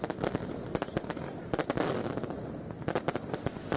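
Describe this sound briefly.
Firecrackers and fireworks going off in a rapid, irregular stream of sharp bangs and crackles, many in quick succession, over the voices of a crowd.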